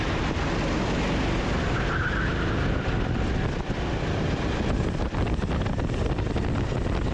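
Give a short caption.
Sodi SR4 390cc kart's single-cylinder four-stroke engine running continuously at race pace.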